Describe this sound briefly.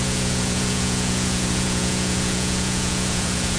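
Steady electrical mains hum with a stack of buzzing overtones, under a loud, even hiss of static; it does not change at all.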